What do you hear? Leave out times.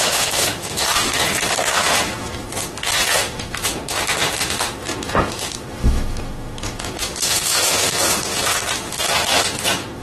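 Panini Chronicles football card packs and their wrapping being handled, crinkling in bursts and tearing open, with a few sharp clicks of the packs and box being set down.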